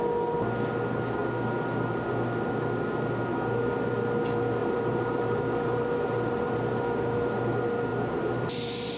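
Steady mechanical hum of a fan or blower running, with a few constant tones in it. The sound turns hissier near the end.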